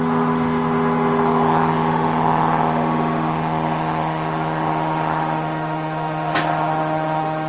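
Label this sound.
hum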